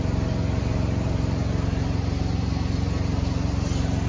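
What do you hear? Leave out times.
Diesel semi-truck engines running at idle, a steady low rumble.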